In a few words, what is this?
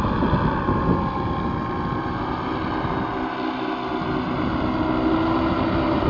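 paramotor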